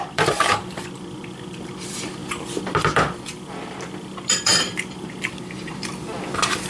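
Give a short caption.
Scattered light clinks and knocks of a plate, a metal spoon and containers handled on a kitchen counter, a few sharp taps in small clusters, over a faint steady low hum.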